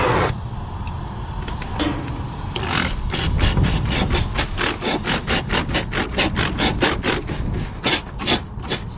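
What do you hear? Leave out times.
Oxy-acetylene torch flame hissing steadily while brazing a 3/8-inch copper refrigerant line.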